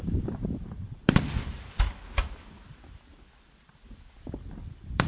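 Aerial firework shells bursting: low rumbling at the start, a sharp bang about a second in with two smaller reports after it, a quieter lull, then more loud bangs near the end.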